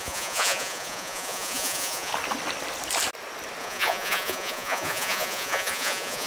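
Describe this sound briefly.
Water splashing and sloshing in a stream, with irregular sharper splashes over a steady rush of water.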